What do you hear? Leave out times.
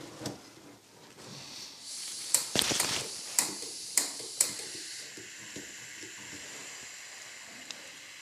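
Irregular clatter and knocks of camping cooking gear being handled on a table: a Jetboil pot, a gas canister and its small stove.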